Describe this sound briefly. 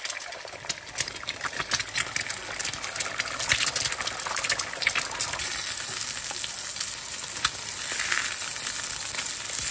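Eggs frying in hot oil in a non-stick frying pan.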